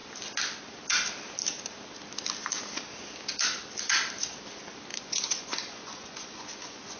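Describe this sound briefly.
Clear sticky tape and folded paper being handled as a paper slide is taped down onto a paper pistol: short, irregular crackles and taps, sometimes several in quick succession, with brief pauses between them.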